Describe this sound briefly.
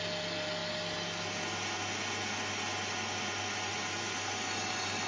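Electric stand mixer running at speed with its balloon whisk beating heated egg-white syrup into meringue in a glass bowl.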